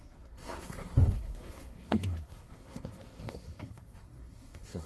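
Handling noise of food being set out: bumps, clicks and rustling, with one heavy low thump about a second in.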